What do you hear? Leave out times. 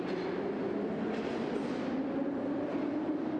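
Metro train pulling out of the station: a steady hum.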